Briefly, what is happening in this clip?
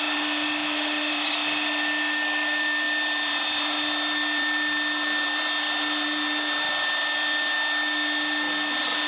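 CNC router spindle running at speed with its bit cutting a wood sheet: loud, steady motor and cutting noise with a high whine. A lower hum comes and goes, dropping out briefly several times.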